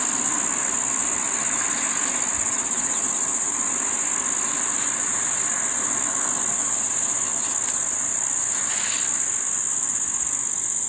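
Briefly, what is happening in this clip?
Continuous high-pitched drone of an insect chorus, unbroken and even. Underneath it.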